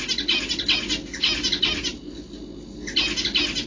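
Pet birds chirping and chattering in a quick run of short, high calls, with a brief lull about two seconds in.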